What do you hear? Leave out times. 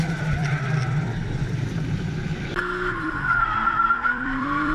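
Drift cars' engines revving hard, pitch rising and falling again and again, with tyres squealing and skidding as the cars slide sideways.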